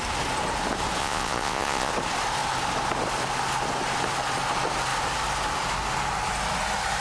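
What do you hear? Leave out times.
Steady road noise of a vehicle cruising on a freeway, heard from inside the cabin: engine drone, tyre noise and wind.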